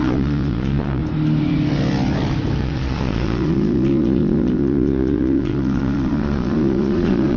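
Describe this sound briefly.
Motorcycle engine on the move.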